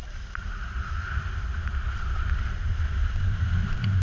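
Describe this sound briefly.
Wind buffeting a pole-mounted action camera's microphone as a snowboard slides down a groomed piste, with the board scraping the snow.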